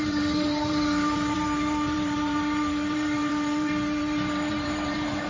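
CNC router spindle running at a steady speed while its end mill cuts through a sheet: a steady pitched whine over the rasp of the cut.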